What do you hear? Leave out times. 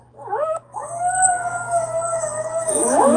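Small curly-coated dog howling in long, wavering howls along with its own recorded howling played back from a tablet, the two howls overlapping at times.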